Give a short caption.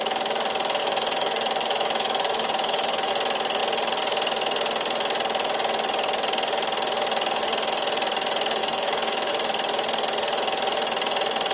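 8mm film projector running: a steady mechanical whir with a constant hum that does not change.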